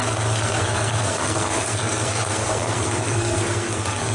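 Beaten egg frying in oil in a nonstick pan: a soft, steady sizzle with faint crackles, over a low steady hum.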